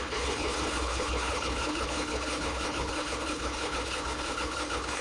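Harley-Davidson V-twin's electric starter cranking the engine over for about five seconds with an even, pulsing beat, then winding down as the button is released. The engine turns over but never fires: a crank-but-no-start.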